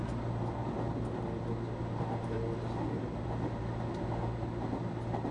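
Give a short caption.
A JR Kyushu 415 series electric multiple unit running at speed, heard from inside at the front behind the cab.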